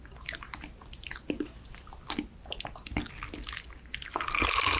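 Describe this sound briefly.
Close-miked eating of soft cream sponge cake with a spoon: wet chewing and lip smacks with frequent small clicks of the spoon and the clear plastic cake box.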